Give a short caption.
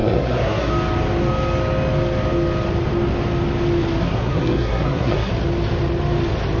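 Truck-mounted Billy Goat debris loader running steadily as leaves are fed into its intake hose.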